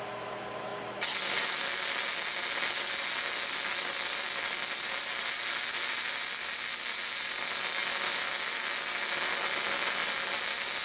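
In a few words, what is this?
welder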